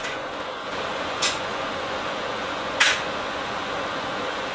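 Steady background hum with a few short metal clicks as steel frame parts, a pin and a pivot bracket, are fitted together by hand. The sharpest clink comes about three seconds in.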